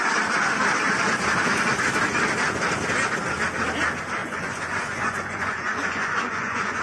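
A large flock of domestic ducks quacking without pause, many calls overlapping at once.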